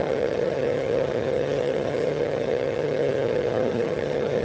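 Courtroom white-noise masking system running during a bench conference: a steady rushing hiss with a strong droning band in the middle.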